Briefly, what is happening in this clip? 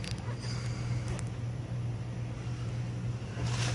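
Clear plastic produce bag rustling in two short bursts, with a few light clicks early on, over a steady low hum.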